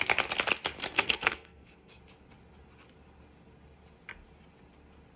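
A deck of tarot cards riffle-shuffled: a rapid flurry of card edges flicking for about a second and a half, then a few faint taps.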